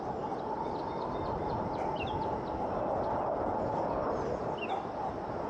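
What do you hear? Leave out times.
Outdoor field ambience: a steady noisy hum with many short, scattered bird chirps over it.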